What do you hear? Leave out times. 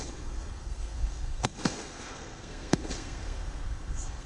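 Firehawk 'One Minute Riot' multi-shot firework firing.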